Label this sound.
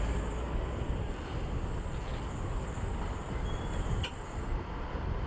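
dump truck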